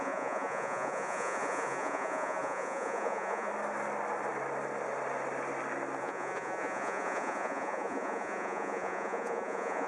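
Agusta A109 Power helicopter's twin turbine engines and rotor at take-off power as it climbs away after lift-off: loud, steady rotor and engine noise with a low hum.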